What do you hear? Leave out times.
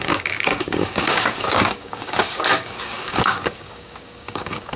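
Cardboard doll box and its plastic packaging being handled and opened by hand.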